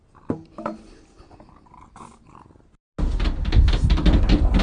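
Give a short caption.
A dog making a series of short vocal sounds, about seven in all.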